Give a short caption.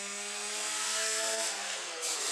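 Trabant rally car driven hard, its engine growing louder as it approaches.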